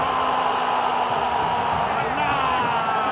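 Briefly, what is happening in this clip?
Football TV commentator's drawn-out goal cry: one long held note slowly falling in pitch.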